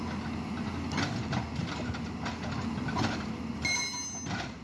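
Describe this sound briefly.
Dozco 2200A hydraulic breaker on a Tata Hitachi excavator hammering rock.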